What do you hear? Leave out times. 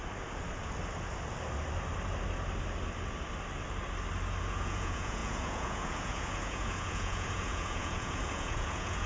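Steady noise of falling rain.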